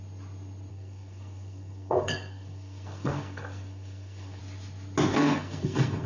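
The black plastic lid of a Silvercrest Monsieur Cuisine Connect food processor knocking and clattering onto its stainless steel mixing bowl as it is fitted and locked shut near the end. A couple of light clinks of kitchenware come before it, about two and three seconds in.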